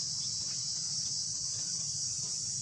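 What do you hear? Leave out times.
Steady chorus of insects, a dense unbroken high-pitched drone, with a low steady hum beneath it.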